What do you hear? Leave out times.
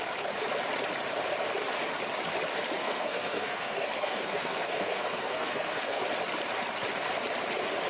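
Creek water running over rocks in a steady rush.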